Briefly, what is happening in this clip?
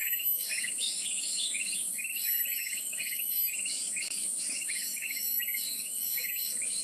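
Forest insects keep up a steady high-pitched drone while small birds chirp over it.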